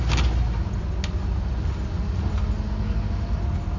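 Scania OmniCity bus under way, heard from inside the passenger cabin: a steady low engine and road rumble with a faint whine, and a few sharp clicks or rattles in the first second and a half.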